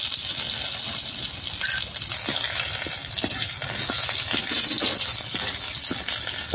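Curry leaves sizzling in hot oil in a metal kadhai, loudest at the start as they hit the oil and then frying steadily, with light ticks of a ladle stirring in the pan.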